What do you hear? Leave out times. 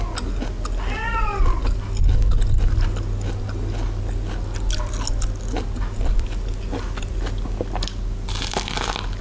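Biting into and chewing steamed corn on the cob: repeated short crunches as kernels are bitten off the cob, with chewing in between, over a steady low hum.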